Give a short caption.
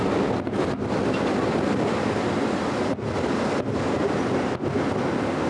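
Distant aerial fireworks finale: many shell bursts overlap into a continuous rumble.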